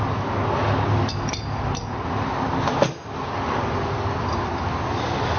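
A few sharp metallic clinks and taps, clustered in the first half, as a valve spring compressor and valve spring parts are handled on an FZR motorcycle cylinder head, over a steady background noise.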